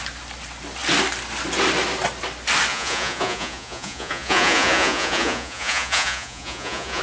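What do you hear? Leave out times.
Irregular clacks and scrapes of oyster shells being handled and shucked, over a steady low hum.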